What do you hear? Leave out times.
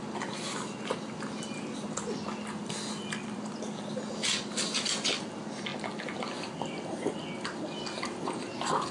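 A pug chewing and biting into watermelon: irregular short smacks and crunches of eating, some louder bites standing out.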